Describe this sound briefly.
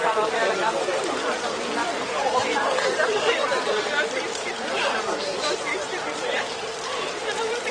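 Indistinct conversation of several people close by.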